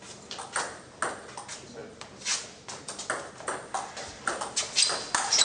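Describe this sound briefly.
Table tennis ball clicking off the rubber of the bats and bouncing on the table.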